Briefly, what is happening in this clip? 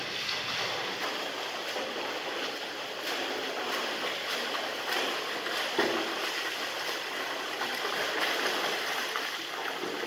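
A swimmer's arm strokes and flutter kicks splashing and churning the water in a pool.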